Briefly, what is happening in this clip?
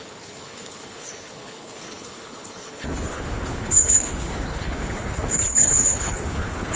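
Forest ambience with scattered high bird chirps and short whistles.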